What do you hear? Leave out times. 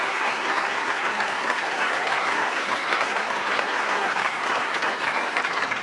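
Large crowd applauding, a dense, steady clapping.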